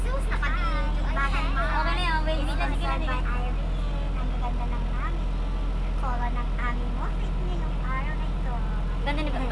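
Bus engine running with a steady low drone heard from inside the cabin, under women's voices talking.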